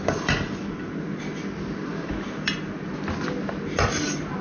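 A few light clinks of a metal serving spoon and dishes while rice is served onto a ceramic plate, four or five short taps spread over the few seconds.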